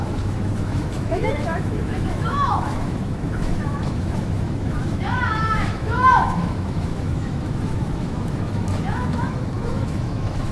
The Old Market, Hereford, UK - sequence
A sequence of sounds captured during a walk in the city centre of Hereford. I start in the Old Market, then to the High Road shopping area, through the Cathedral and finally Bishop's Mradow and King George V Playing fields.
MixPre 3 with 2 x Rode NT5s
England, United Kingdom, April 2019